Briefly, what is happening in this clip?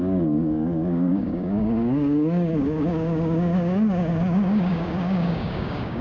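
Yamaha YZ 144's two-stroke single-cylinder engine revving under load on a motocross ride, its pitch climbing and dropping as the throttle opens and closes and the gears change.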